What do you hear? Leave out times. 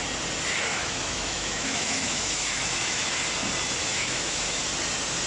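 Steady hiss of factory background noise.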